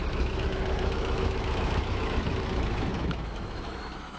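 1930 Ford Model AA truck's four-cylinder flathead engine idling through its short exhaust, then fading and dying away near the end as it stalls. The owner's first thought is that it has run out of fuel.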